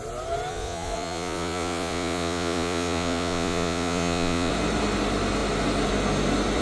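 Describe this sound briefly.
A 1500-watt heat gun switched on: a click.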